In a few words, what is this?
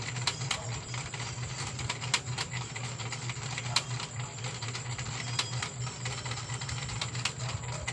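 clicking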